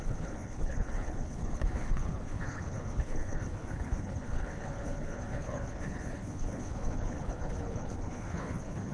Mikocheni B, Dar es Salaam, Tanzania - Early morning from the roof of CEFA, suburban Dar es Salaam
Just before sunrise, recorded with a zoom X4 from a rooftop. Nice local ambiances of the neighbourhood, with several muezzin singing in the distance, some roosters and the sounds of the streets making up around.
22 October 2016, 04:44